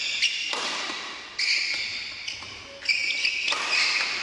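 Badminton rally sounds in a large sports hall: sneakers squeaking sharply on the wooden court floor, several times, mixed with the sharp pops of rackets striking shuttlecocks.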